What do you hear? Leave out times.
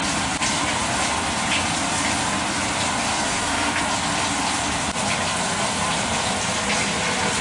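Washing machine filling with water: a steady, even rush of water pouring into the drum.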